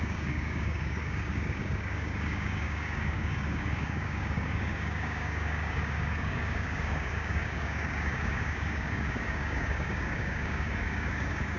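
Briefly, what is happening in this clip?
McConnell-Marc 1000 four-wheel-drive tractor's diesel engine running steadily under heavy load while pulling a disc ripper through corn stalks.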